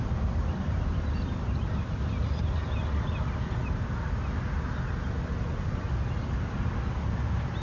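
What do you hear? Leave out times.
Open-air shoreline ambience: a steady low rumble of wind on the microphone.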